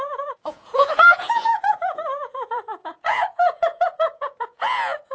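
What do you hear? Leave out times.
A quick run of about ten flat-palmed 'seal claps'.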